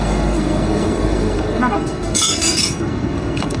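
Steady low rumble of passing road traffic, with a short burst of sharp clinking lasting about half a second, a little over two seconds in.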